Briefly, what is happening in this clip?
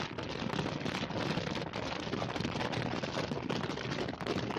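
Steady wind rushing over the microphone, mixed with the running noise of a vehicle underway.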